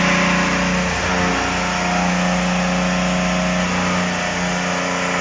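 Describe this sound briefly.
CNC vertical milling machine cutting a metal part: a steady spindle whine made of several held tones over a hiss of cutting.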